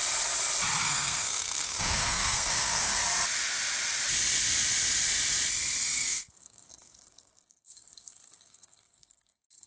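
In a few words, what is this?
aerosol spray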